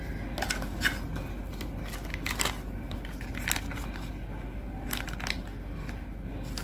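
Scattered light clicks and taps from handling a plastic rose water bottle and a glass bowl on a plastic tray, over a low steady hum.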